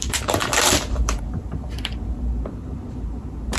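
Plastic candy pouch crinkling as it is handled: a flurry of crackles in the first second or so, then quieter, with crinkling picking up again near the end as the pouch is opened.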